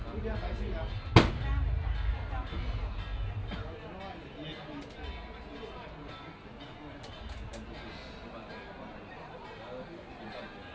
Walk in the alley, Matsu Pilgrimage Procession, Crowded crowd